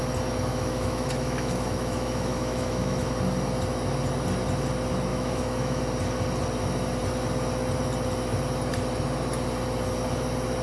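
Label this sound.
glass torch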